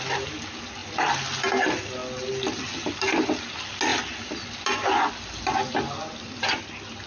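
Steel spatula scraping and stirring paneer cubes through onion-tomato masala in a nonstick kadhai, about once a second, over a light sizzle of frying.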